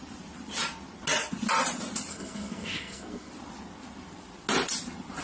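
Light knocks of a plastic water bottle being set down and knocked about on a shelf: two short knocks about a second in, and two more about three seconds later.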